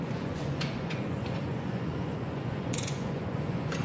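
A few light metallic clicks and taps as a hand wrench is handled and fitted onto a bolt, with a short cluster of clicks about three seconds in, over a steady low hum.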